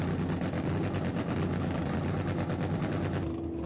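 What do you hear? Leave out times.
A supercharged, alcohol-injected 532 cubic inch big-block Ford V8 in a drag pickup, running loud and being revved up and down. It comes in several edited takes that change abruptly.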